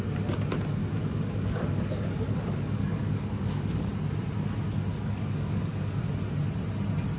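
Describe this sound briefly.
A steady low machine hum that does not change, with a couple of faint clicks.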